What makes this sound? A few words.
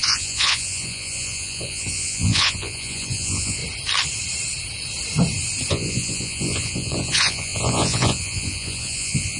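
insects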